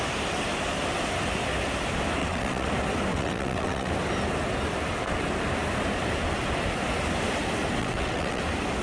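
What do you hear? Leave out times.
Gentle surf on a sandy beach: small waves breaking and washing up the shore in a steady wash, with wind buffeting the microphone.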